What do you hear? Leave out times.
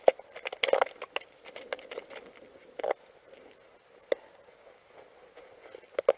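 Boots fitted with strap-on ice cleats crunching and scraping on lake ice in irregular steps, with some sharp clicks.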